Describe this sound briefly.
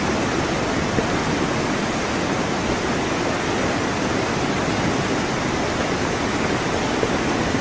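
Steady, unchanging rushing hiss with no separate events.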